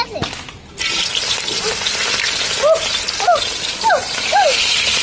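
Sliced onions dropped into hot oil in a wok over a wood fire: a sudden frying sizzle starts about a second in and holds steady.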